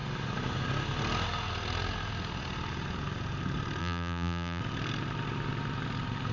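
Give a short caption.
Off-road vehicle engine running steadily under way while driving through shallow creek water, with water splashing.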